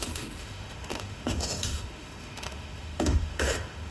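Steel ladle scraping and clicking against the kadhai while stirring thickening milk kheer: a string of light irregular knocks, with two louder ones a little past three seconds in.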